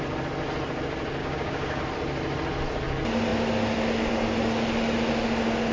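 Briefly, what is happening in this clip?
Steady hum of idling vehicle engines with a few held tones.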